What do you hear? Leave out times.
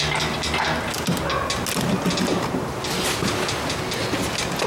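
Irregular metal clicks and clanks of hand work on an engine hanging from a lifting chain while its mount is unbolted.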